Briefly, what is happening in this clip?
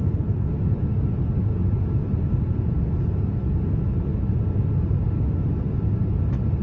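Steady cabin noise inside a Boeing 787-8 airliner in flight: an even low rumble with a faint steady whine above it.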